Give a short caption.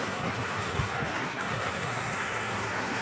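Steady rushing outdoor noise.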